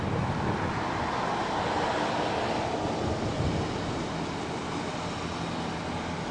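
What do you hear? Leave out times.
Steady vehicle rumble with a faint low hum.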